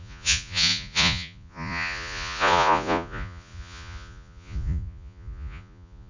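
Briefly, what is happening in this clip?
Hand tool clicking on PVC drain pipe.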